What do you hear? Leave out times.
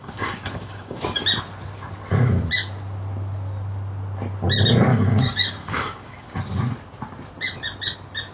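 Dog chewing a squeaky toy dinosaur.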